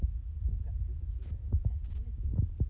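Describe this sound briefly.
Low steady rumble with scattered small clicks and taps as a baby-food squeeze pouch is held to a toddler's mouth and he sucks and mouths at it.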